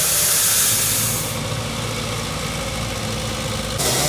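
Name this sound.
chainsaw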